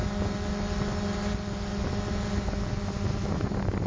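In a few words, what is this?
drone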